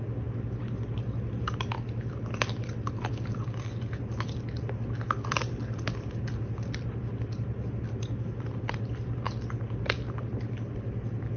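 Small dog chewing and crunching a frozen raw chicken foot, with irregular sharp cracks of bone and gristle. A steady low hum runs underneath.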